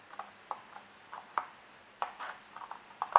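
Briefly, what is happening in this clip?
Scissors cutting through a sheet of paper.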